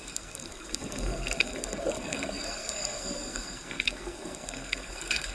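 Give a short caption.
Underwater sound picked up through a camera housing: a steady low rumble of water moving past.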